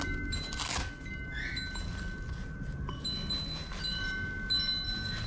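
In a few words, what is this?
wind chime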